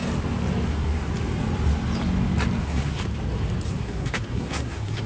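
Steady low outdoor rumble with scattered light taps and clicks, and a man's voice starting just at the end.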